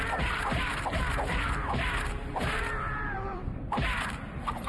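A rapid flurry of punching thuds, about three a second, mixed with a man's groans of pain. The blows pause near four seconds in, then come twice more.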